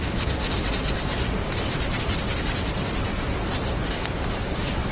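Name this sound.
polishing pad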